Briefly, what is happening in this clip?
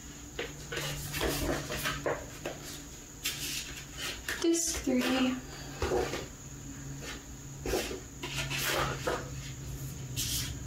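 Hands handling a DVD digipak: discs are taken off and pressed back onto the tray hubs and the card pages are moved, in a series of light clicks and rustles.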